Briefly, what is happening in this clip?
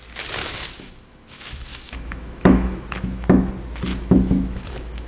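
Cling film crinkling as it is peeled off a set log of caramel cocoa almonds.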